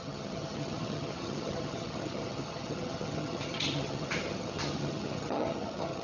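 Kitchen handling sounds over a steady background hiss: a few light clicks around three and a half seconds in, then one sharp knock about five seconds in, as spice containers are handled and set down during cooking.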